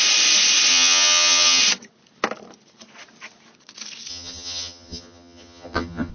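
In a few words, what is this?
cordless drill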